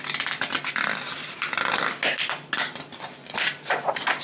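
Pages of a large picture book being handled and turned: paper rustling and rubbing with irregular sharp crinkles.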